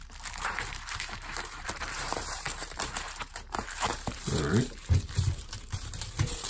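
Plastic bubble-wrap bag crinkling and crackling as it is snipped with scissors and pulled open by hand, many small sharp crackles in quick succession.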